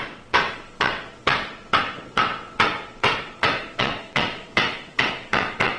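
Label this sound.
axe handle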